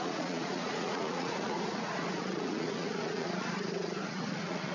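Steady rushing outdoor background noise, like distant traffic or wind on the microphone, with faint indistinct voices mixed in.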